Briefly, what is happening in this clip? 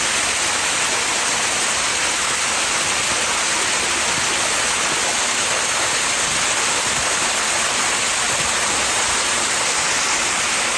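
Steady rushing of flowing water, an even noise that holds at the same level throughout.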